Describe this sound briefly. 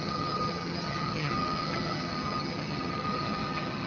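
Steady drone of large building machinery running: an even rush of air with a few high, steady whining tones held throughout.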